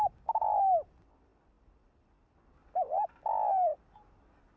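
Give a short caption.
Spotted dove cooing.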